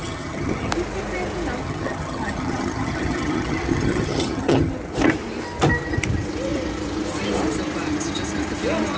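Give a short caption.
Car doors of a 2022 Mercedes-Benz A-Class.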